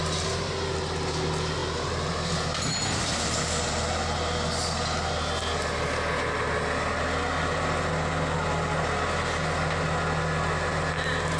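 XCMG QY100K-I truck crane's diesel engine running steadily under a lift, with a brief loud burst about two and a half seconds in.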